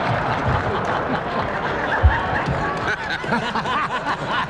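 Large audience laughing and applauding, a steady wash of clapping and laughter with scattered voices.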